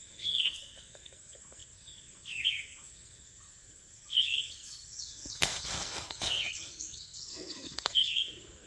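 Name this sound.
bird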